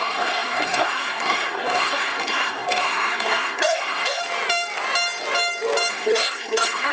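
Audience cheering and shouting. From about halfway through, a handheld air horn sounds in rapid short blasts, roughly three to four a second, over the cheering.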